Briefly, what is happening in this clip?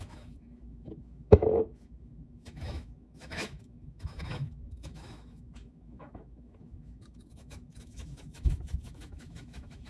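Kitchen handling sounds: scattered knocks, taps and clicks of utensils and containers on a counter, a few of them louder thunks, over a faint steady hum.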